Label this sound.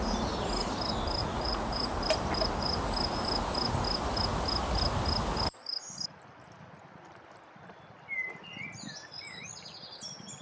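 songbird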